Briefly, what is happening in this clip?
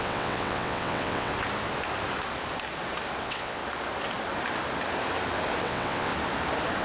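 Steady, loud rushing noise with no clear source.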